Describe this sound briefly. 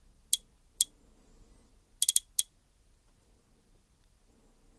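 Sharp, short clicks at irregular intervals, some in quick clusters of two to four, as menu options are tapped on the DJI Osmo Action 5 Pro's touchscreen.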